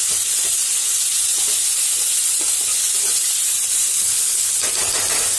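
Chopped food sizzling steadily in hot oil in a kadai, stirred with a spoon that scrapes against the pan now and then; the scraping gets louder for about a second about four and a half seconds in.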